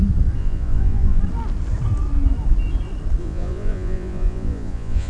Camels at Pushkar rec. by Sebcatlitter